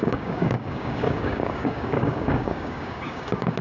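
Aerial firework shells bursting with sharp bangs: two in the first second, then a quick cluster of several near the end.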